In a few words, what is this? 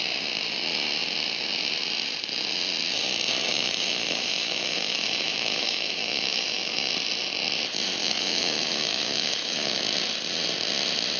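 sander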